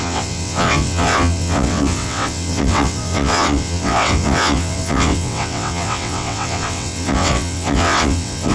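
Plastic spatula scraping and stirring scrambled eggs around a non-stick wok in quick, irregular strokes, over the eggs frying.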